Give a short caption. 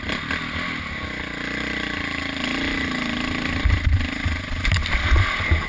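KTM 400 dirt bike engine running under changing throttle, its revs rising and falling as it climbs a rocky trail.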